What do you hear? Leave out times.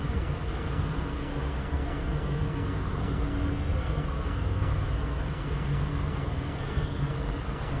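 Steady road traffic noise.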